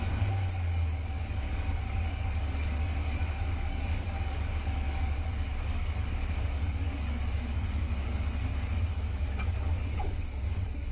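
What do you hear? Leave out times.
Revo light-sport trike's engine and propeller running steadily under a heavy low rumble.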